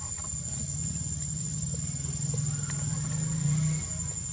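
A steady high-pitched insect drone over a low steady hum that swells slightly near the end.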